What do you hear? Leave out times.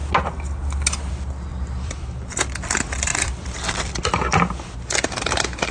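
Pokémon trading cards and their plastic sleeves being handled and flicked through: irregular small clicks and slides of card stock and plastic.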